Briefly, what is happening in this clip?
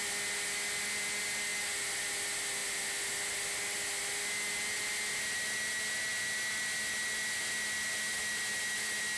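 Onboard sound of a radio-controlled flying wing's motor and propeller running at a steady speed: a constant high whine over a loud, even rush of wind on the microphone. The pitch steps slightly a few times.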